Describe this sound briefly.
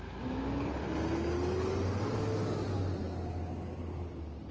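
Automated side-loader garbage truck working a cart: its diesel engine runs and revs up several times.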